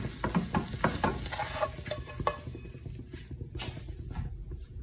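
Metal spatula scraping and tapping against a nonstick frying pan as a folded tapioca is worked and lifted, over a light sizzle. After about three seconds the scraping stops, leaving faint ticks and the low steady rush of the lit gas burner.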